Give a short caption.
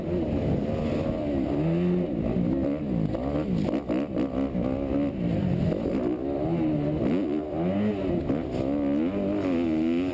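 Kawasaki KX250F's four-stroke single-cylinder engine heard on board, loud, its revs climbing and dropping over and over as the throttle is worked through the corners and straights of a dirt motocross track.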